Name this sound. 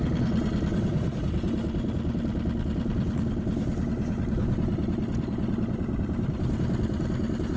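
outboard motor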